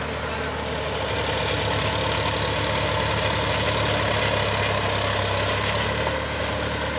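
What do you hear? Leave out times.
Massey Ferguson 7250 DI tractor's diesel engine running steadily under load as it drives a tractor-mounted rotavator through the soil.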